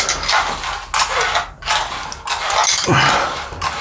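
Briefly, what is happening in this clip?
Dumbbells and the metal snap hooks of their seatbelt-strap supports clicking and rattling as the dumbbells are pressed up and down.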